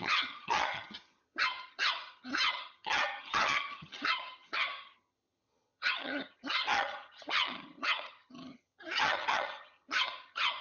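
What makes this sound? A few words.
dog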